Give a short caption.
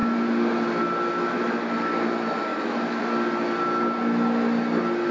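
Hoover Junior upright vacuum cleaner running steadily while it is pushed back and forth over carpet: a loud motor hum with a constant high whine.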